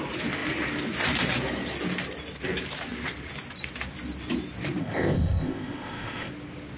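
A young pigeon's wings flapping as it is let go onto the grating floor, loudest about one and a half seconds in. Several short high peeps from the young pigeons come through the first five seconds, and there is a dull thump a little after five seconds.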